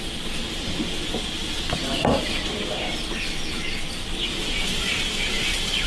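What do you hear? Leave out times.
Food sizzling in a hot wok, a steady hiss.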